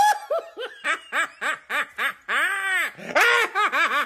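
A person laughing in a fast run of short, high-pitched giggles, about four a second.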